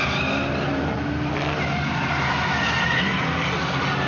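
Drift car engine held at steady high revs while its tyres skid across the pavement.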